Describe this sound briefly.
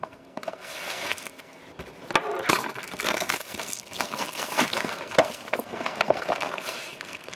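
Clear cellophane shrink-wrap being torn and peeled off a sealed trading-card hobby box, crinkling and crackling in quick, irregular bursts with sharp crackles.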